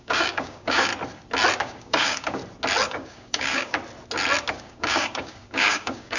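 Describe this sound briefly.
Hand socket ratchet clicking as a bolt is turned.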